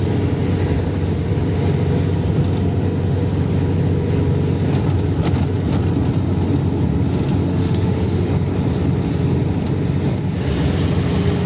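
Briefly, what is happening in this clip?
Steady road rumble inside a moving car's cabin, from the engine and tyres.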